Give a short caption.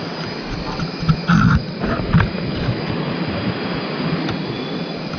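Night forest ambience: a steady hiss of insects with a constant high-pitched tone.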